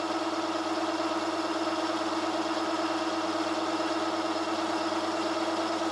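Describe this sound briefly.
Homemade metal lathe running while its turning tool cuts the spinning metal workpiece: a steady machine hum with cutting hiss.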